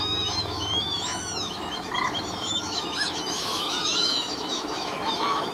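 A large mixed flock of waterbirds calling together: a dense chorus of many overlapping high, arching calls with no single bird standing out.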